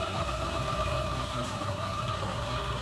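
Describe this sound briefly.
Ford F-350 pickup truck engine idling steadily, with a constant pitched hum over a low engine note.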